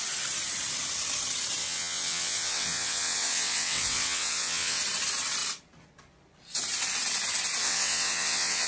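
Spray foam insulation hissing and sputtering out of a foam gun in a steady spray, cut off for about a second near the middle and then resumed.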